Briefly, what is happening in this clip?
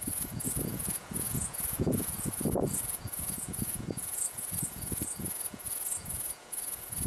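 Insect chorus.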